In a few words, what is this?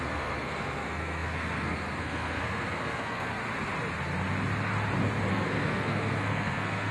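background noise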